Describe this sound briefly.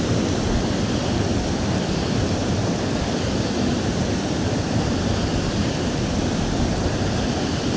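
Steady rushing water of a small mountain creek, a constant full hiss.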